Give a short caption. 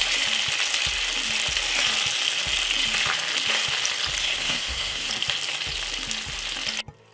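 Two thick slices of bacon sizzling and spitting in olive oil in a frying pan.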